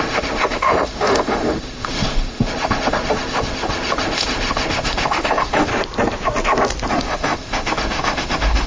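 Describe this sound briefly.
Drawing tool scribbling rapidly back and forth on paper, shading in small areas of a drawing.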